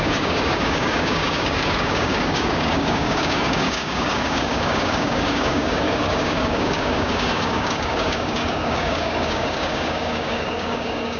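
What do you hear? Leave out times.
Grain train hauled by Alco diesel locomotive 703 and FQ03 passing close by.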